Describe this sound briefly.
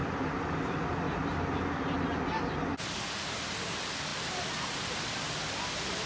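Water rushing down a terraced concrete fountain cascade.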